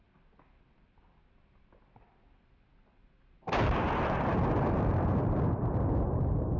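.243 Savage deer rifle fired close by: a single sudden, very loud shot about three and a half seconds in, after near quiet, that rumbles on and slowly fades over several seconds. It is the shot that hit the doe well.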